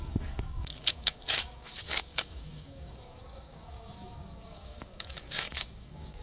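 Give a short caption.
Snakehead fish being scraped and cut against an iron blade.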